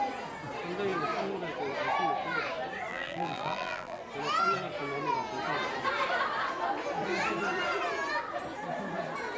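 A crowd of young children chattering and calling out at once, many high voices overlapping with no single voice clear, in a large echoing hall.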